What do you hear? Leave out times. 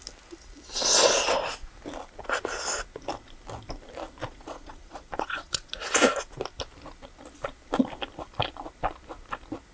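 Close-miked eating: a person bites and chews chewy rice-dough desserts with crisp, fried edges, making rapid wet mouth clicks and crunches.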